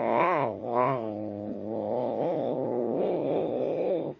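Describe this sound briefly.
Domestic cat growling and moaning as it eats dry food from a bowl. There are four long, wavering calls.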